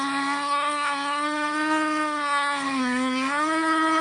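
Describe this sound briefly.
Husqvarna 395XP two-stroke chainsaw with a 36-inch bar, milling a log lengthwise in an Alaskan chainsaw mill.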